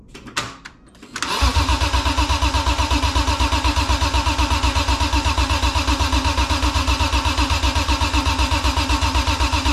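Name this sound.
engine cranking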